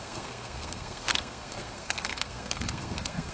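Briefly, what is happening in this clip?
Steady rumble and hiss of wind and motion on a moving camera's microphone. Many small irregular clicks and taps are scattered through it.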